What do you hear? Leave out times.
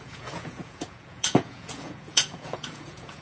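A wrench and bolts clinking and clanking against a stripped Isuzu 4JJ1 diesel engine block as it is being unbolted: scattered sharp metallic clinks.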